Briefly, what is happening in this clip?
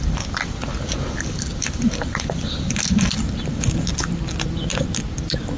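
A small child chewing and biting a snack.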